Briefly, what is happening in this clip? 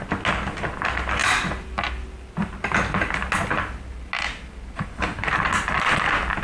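Small plastic base-ten unit cubes clicking and clattering as they are picked out of a plastic tub and set down on a board.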